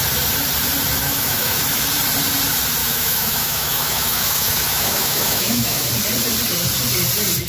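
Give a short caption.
Compressed-air gravity-feed paint spray gun hissing steadily as paint is sprayed onto a car body.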